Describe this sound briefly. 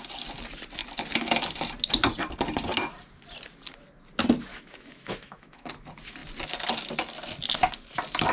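Copper windings being pulled out of an electric motor stator with pliers: irregular metal clinks and knocks, with several longer stretches of scraping as the wire is worked free.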